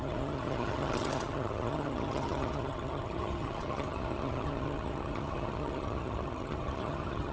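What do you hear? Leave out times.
Strong wind rumbling on the microphone while riding a bicycle, a steady low noise with a faint hum underneath.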